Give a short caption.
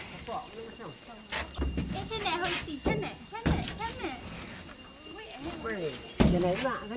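Several people talking and laughing in a language the transcript does not catch, with occasional knocks as people and baskets settle in the back of a pickup truck.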